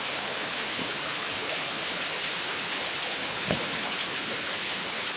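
Steady rush of a small waterfall splashing down, with one brief faint tap about two-thirds of the way through.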